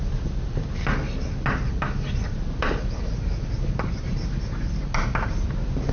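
Chalk writing on a blackboard: faint, irregular taps and short scratches, about seven of them, as a word is written.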